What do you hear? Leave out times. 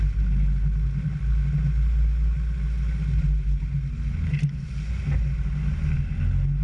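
Vehicle engine running steadily as it drives along a wet, muddy dirt track, a dense low rumble throughout.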